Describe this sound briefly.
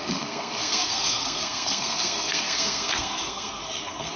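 Soft rubbing of a wet wipe dipped in clear wax wiped back and forth over wax-coated embossed paper, taking the brown antiquing wax off the raised parts.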